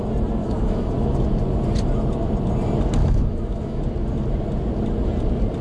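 Steady road and engine noise heard inside a car cruising on an expressway, mostly a low tyre rumble, with a couple of faint ticks about two and three seconds in.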